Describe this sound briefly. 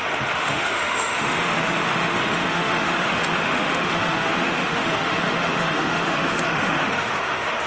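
Air Tractor 502 crop-duster's turboprop engine and propeller droning through low spray passes.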